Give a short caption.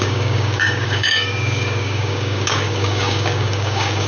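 Brinjals, shallots and garlic frying in oil in a kadai, stirred with a wooden spatula as the spice powders are sautéed: a steady sizzle with a few sharp scrapes and knocks of the spatula against the pan, over a steady low hum.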